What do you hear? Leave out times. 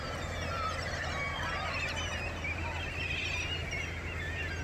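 A dense, unbroken chorus of many seabird calls from a large feeding flock of cormorants with gulls among them, over a steady low rumble.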